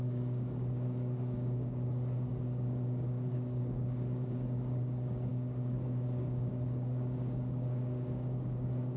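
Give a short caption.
Fishing boat's engine running at steady revs while underway: a constant, even hum.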